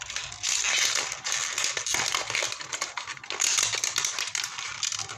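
Small cardboard product box being handled and opened by hand: irregular rustling and scraping of the card with small clicks and taps.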